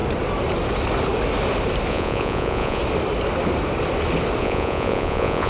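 Steady low rumbling harbour noise, with wind on the microphone and water. It runs evenly, with no separate events standing out.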